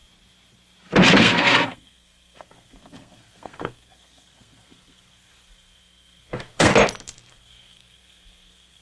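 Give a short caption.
A few separate knocks and crashes with quiet between them.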